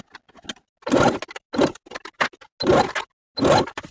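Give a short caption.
Domestic sewing machine stitching a seam in short, choppy bursts, each cut off suddenly, with fabric handling between them.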